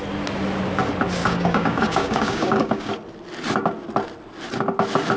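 Hands patting, pressing and rubbing wet clay as a terracotta pot is formed by hand: a quick, uneven run of soft pats and rubbing.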